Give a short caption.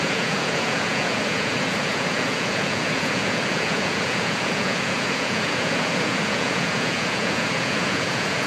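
Niagara's Horseshoe Falls: a steady, unbroken rush of a huge volume of water plunging over the brink into the gorge.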